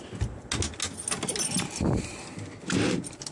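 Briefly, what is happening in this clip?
Handling noise on a fiberglass boat: a hand working a deck-hatch latch and rummaging in the console, giving a string of clicks, knocks and light metallic rattles.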